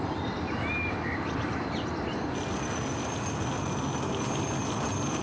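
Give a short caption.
Steady outdoor background noise with a few short clicks.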